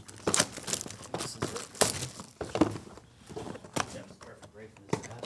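Sealed cardboard box of trading cards being torn open by hand: a run of short, irregular tearing and rustling noises.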